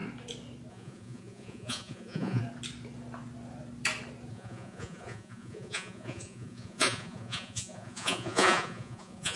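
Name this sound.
crab shell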